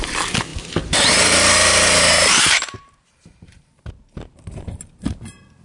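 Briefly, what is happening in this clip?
Cordless DeWalt drill driving a 5-inch bi-metal hole saw with a pilot bit through asphalt roof shingles and the roof deck beneath, to cut the opening for a bathroom fan vent cap.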